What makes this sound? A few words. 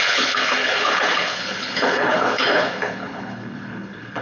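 cooking pot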